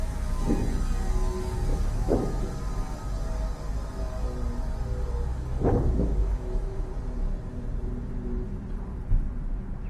Mala Lazienkowa Street, Srem - wood cutting
at the gate of a wood processing plant. saw machinery sounds and wood rumble coming from a big shed. i was lucky to catch the sound of the machinery starting and winding down. (roland r-07 internal mics)
Śrem, Poland, 1 September 2018, 10:07